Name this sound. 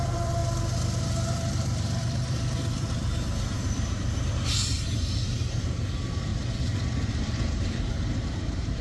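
freight train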